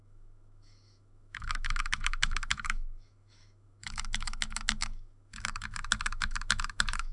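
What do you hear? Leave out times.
Typing on a Kemove Snowfox 60% mechanical keyboard fitted with its stock keycaps and lubed Akko Rose Red linear switches. The case is filled with coins, tape and foam, and the PCB is tape-modded.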